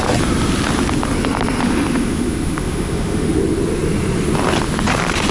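Footsteps crunching in snow, a few faint crunches near the start and again near the end, over a steady low rumble picked up by a handheld action camera's built-in microphone.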